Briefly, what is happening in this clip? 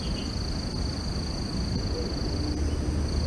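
Forest ambience.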